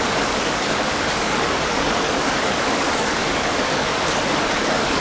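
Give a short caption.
Steady rain falling and splashing on a wet surface: an even, unbroken hiss of many drops.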